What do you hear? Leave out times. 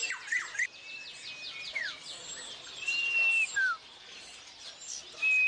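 Caged songbirds singing.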